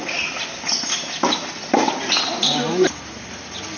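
Tennis rackets striking the ball during a doubles rally: sharp pops, two of them about half a second apart a little past the middle, the second the loudest. Brief voices follow.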